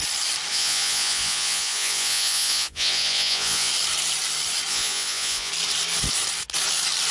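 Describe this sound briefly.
Irregular scraping and rubbing strokes on a rusty hatchet head as it is handled and set in a bench vise.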